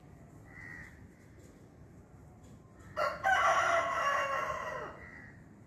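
A rooster crowing once: a single loud call of about two seconds that starts abruptly and trails off.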